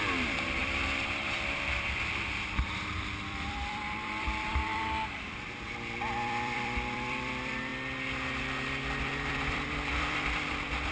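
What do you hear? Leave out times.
Motorcycle engine under way at highway speed.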